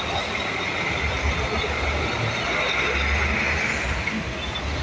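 Heavy diesel trucks passing close by in slow traffic: a steady low engine rumble that swells and fades, with tyre and road noise.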